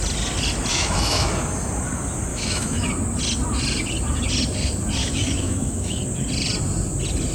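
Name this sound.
bird flock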